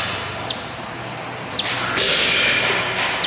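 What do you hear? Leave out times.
Budgerigars chirping in the nest box: many short, irregular chirps and chatter, with a few louder bursts and some soft thumps of a bird shifting in the wood shavings.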